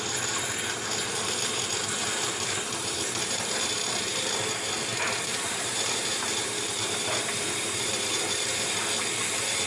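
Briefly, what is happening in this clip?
Brass La Pavoni lever espresso machine heating up: a steady hiss with scattered light ticks.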